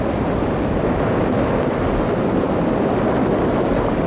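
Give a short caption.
Rough water and wind on the microphone, with boat engines running underneath.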